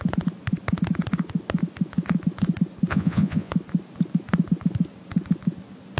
Smartphone Touchscreen Tapping, Texting or Messaging, Gaming
Clean, dry recording of a smartphone touchscreen being rapidly tapped as if a message was being written on it. Could just as easily be used as sounds from using (writing, playing mobile games, browsing, etc) a tablet or really any relatively small touchscreen device. Tapping speed and length between taps varies throughout the recording, but overall I tried to make it sound as natural as possible while still offering options for more granular placement.
Microphone was positioned 5-6 inches away from source. A 120Hz high-pass filter was applied to remove unnecessarily pronounced bass frequencies.
touch, quick, gentle, phone, tapping, fast, consumer, android, tap, quiet, text, cellphone, glass, thumbs, home, send, smartphone, mobile, using, messenger, close, screen, foley, iphone, domestic, touchscreen, telephone, imessage, use